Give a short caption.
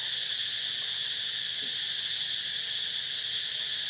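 A steady, high-pitched insect chorus that holds one level without a break.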